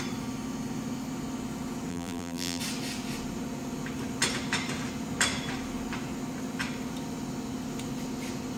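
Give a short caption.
A steady machine hum.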